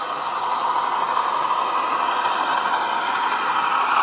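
Sound-fitted model of an Irish 181 class diesel locomotive: the DCC sound decoder's diesel engine sound plays through a small 30x17 mm speaker inside the model. It is steady and grows a little louder near the end as the model approaches.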